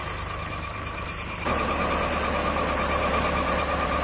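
Shakti nine-fan paddy thresher driven by a Sonalika DI 42 RX 42 HP tractor, running steadily at working speed: the tractor engine's low drone with a steady whine from the thresher's drum and fans. The sound becomes louder and closer about one and a half seconds in.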